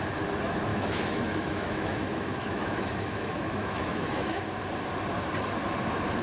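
Cologne–Bonn light-rail tram running steadily along the track, an even rumble with a steady electric whine from the drive. A single clack sounds about half a second in.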